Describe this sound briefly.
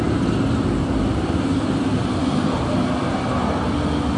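Berlin U-Bahn train pulling out of an underground station.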